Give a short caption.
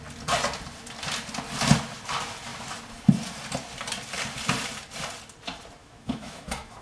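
Tape being peeled and ripped off a cardboard box, a long run of irregular crackling tears with the rustle and flex of the cardboard, ending as the box flaps are pulled open.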